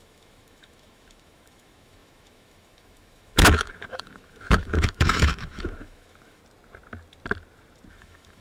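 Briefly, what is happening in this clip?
Underwater sound heard through a camera housing.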